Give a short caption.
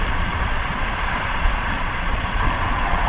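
Passenger train running steadily, heard from inside the carriage: a continuous noise of wheels on rails.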